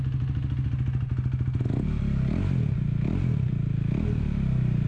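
KTM Duke 390's single-cylinder engine running loud through a freshly fitted Akrapovic R1M-style aftermarket exhaust. It idles steadily, then takes a few quick throttle blips from about two seconds in.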